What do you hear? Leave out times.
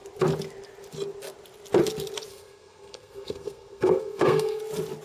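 Microwave oven transformers knocking and thudding as they are handled and set down on a table: four knocks.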